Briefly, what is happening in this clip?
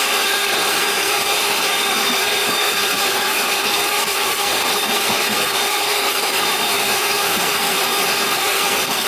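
Electric hand mixer running at a steady speed with a constant motor whine, its twin beaters whisking instant coffee, sugar and hot water in a glass bowl to whip it into dalgona foam.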